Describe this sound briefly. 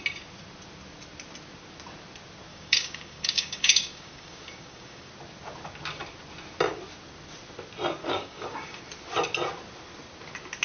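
Screws being driven by hand with a screwdriver through a metal mounting bracket, washer and spacer into the back of a TV: irregular clicks, ticks and light metal clatter in short clusters, with brief pauses.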